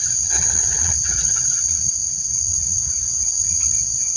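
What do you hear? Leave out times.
Steady, high-pitched drone of insects in undergrowth, with a few short bird chirps scattered through it and a low rumble underneath.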